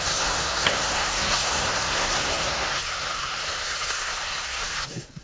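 Chopped meat frying with a loud sizzle in a cast-iron pan over an open wood fire, stirred and scraped with a wooden spatula. The sizzle thins out about two and a half seconds in and falls away shortly before the end.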